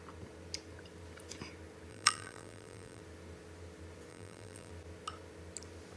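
A few faint clicks of a metal spoon against a ceramic bowl as it scoops soft tofu pudding, the sharpest about two seconds in, over a faint steady hum.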